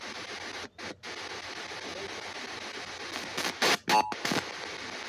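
Spirit box scanner sweeping through radio frequencies: a steady hiss of static that cuts out twice briefly about half a second in, with a few short, louder snatches of broadcast sound around three and a half seconds in.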